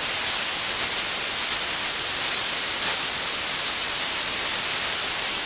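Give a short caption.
Loud, steady static hiss, even across the whole range and strongest in the highs.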